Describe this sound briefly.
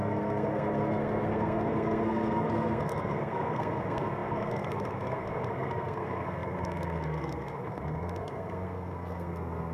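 Alpine A310's V6 engine heard from inside the car, driven hard around a circuit. Its pitch climbs and breaks at several gear changes.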